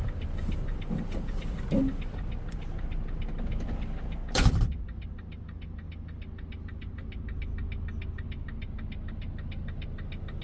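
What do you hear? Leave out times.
Volvo FE 250.18 truck's six-cylinder diesel engine idling steadily, close up at the open front panel. The level drops suddenly and the idle carries on more faintly.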